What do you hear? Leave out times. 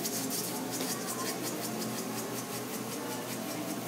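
A cockatoo flapping its wings in its cage, a rapid feathery flutter.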